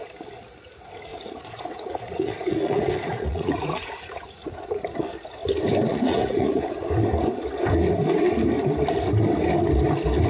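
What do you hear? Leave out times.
Stream water heard with the microphone underwater.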